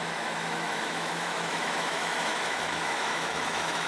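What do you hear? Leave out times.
Class 158 diesel multiple unit passing close by, its diesel engine giving a steady low hum under wheel-on-rail noise.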